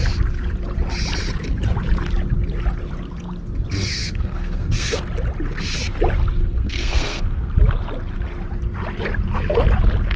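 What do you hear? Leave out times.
Small waves lapping and splashing irregularly against a rocky lakeshore, with a low rumble underneath.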